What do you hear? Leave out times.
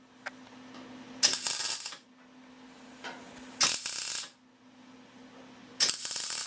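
MIG welder laying short stitch welds on a sheet-steel fender seam.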